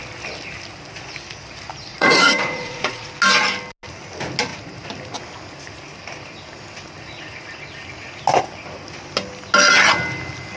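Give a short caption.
Slotted spatula stirring and tossing noodles and vegetables in a granite-coated wok.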